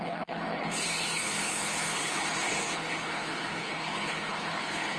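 Sawmill's large circular saw blade spinning and cutting through wood, a steady sawing noise over a low motor hum; the cut turns brighter and harsher about half a second in.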